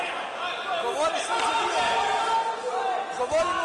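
Several men shouting short coaching calls ("Evo!") over one another from the mat side, with a single thump about three and a half seconds in.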